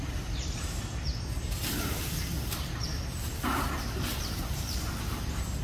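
Outdoor ambience: a steady low rumble with several short, falling bird chirps. A brief rustle comes about three and a half seconds in.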